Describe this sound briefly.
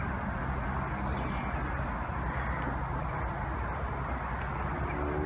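Birds chirping and calling over a steady low rumble of outdoor background noise, with a couple of sharp clicks.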